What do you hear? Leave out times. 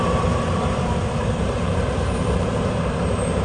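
A Case IH sugarcane harvester and a New Holland 3630 tractor run together with a steady heavy diesel drone while the harvester works.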